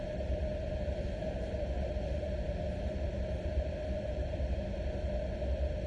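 Steady background hum with a constant hiss, unchanging throughout.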